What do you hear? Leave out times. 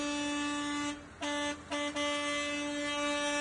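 Horns of a passing convoy of lorries and cars, held down in long overlapping blasts as a protest.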